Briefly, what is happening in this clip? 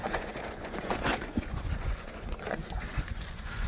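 Mountain bike descending a rocky trail at speed: tyres rolling and crunching over rock and dirt, with frequent knocks and rattles from the bike, and wind buffeting the microphone.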